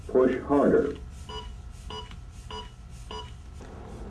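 AED Plus Trainer 2 training defibrillator's CPR metronome beeping four times, evenly at about 100 beats a minute, to pace chest compressions. A short, quiet voice prompt comes just before the beeps.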